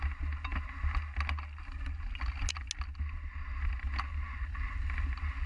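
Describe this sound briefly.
Riding noise on a bike-mounted camera: heavy wind and vibration rumble on the microphone, the tyres running over dry fallen leaves, and frequent sharp clicks and knocks from the bike jolting over the trail.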